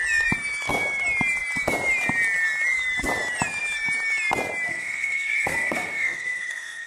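'Total Gossip' 500-gram consumer firework cake firing a rapid run of shots, about two a second, over shrill whistling that dips slightly in pitch after each shot. It dies down near the end as the cake finishes.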